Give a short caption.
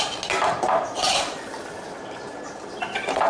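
Metal spatula scraping and clinking against a steel wok in several short bursts as the fried shrimp are scooped out onto a plate.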